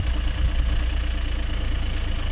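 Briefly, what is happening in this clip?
Renault 335 cubic-inch turbo diesel engine of a 1980 Mack MS200 flatbed truck running steadily at idle.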